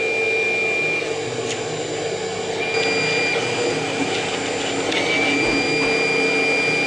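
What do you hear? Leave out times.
FDM 3D printer printing.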